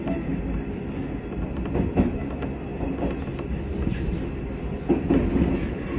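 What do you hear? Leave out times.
Diesel railcar under way, heard from inside its cab: a steady engine drone with the wheels clicking over rail joints.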